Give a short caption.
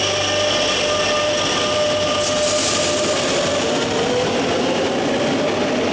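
Madrid Metro train accelerating away: its electric traction motors whine, rising in pitch, under a steady wheel-and-rail running noise that grows louder.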